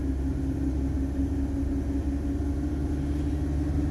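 Camper van's engine and road noise heard from inside the cab while driving: a steady low rumble with a constant engine drone over it.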